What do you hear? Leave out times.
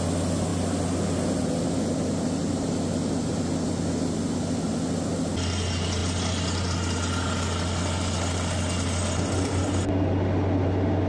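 Schramm water-well drilling rig's Caterpillar 3406 diesel engine running at a steady speed: a constant low hum.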